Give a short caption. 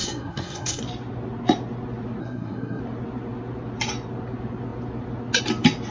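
Light clinks and clicks of a glass mason jar and its metal screw lid being handled over a glass mixing bowl while ground flaxseed is poured.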